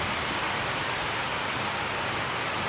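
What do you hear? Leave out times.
Pork sizzling and crackling on a wire grill over hot charcoal: a steady hiss.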